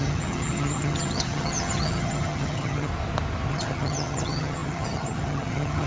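Steady low outdoor rumble with small birds chirping again and again in short high chirps; a single faint tap about three and a half seconds in, the putter striking the golf ball.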